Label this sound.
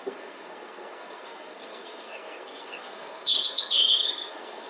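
songbird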